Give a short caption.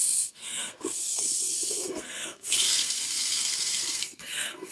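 Air blown hard through a plastic drinking straw across a water surface, rippling it.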